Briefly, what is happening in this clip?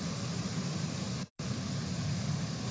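Steady rushing storm noise from a hailstorm.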